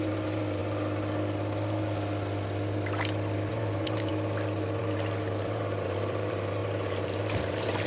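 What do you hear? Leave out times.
A boat motor running steadily with an even low hum.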